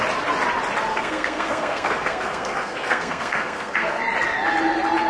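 Stadium crowd applauding a try, a patter of many hands clapping. About three and a half seconds in, a held steady tone joins the applause.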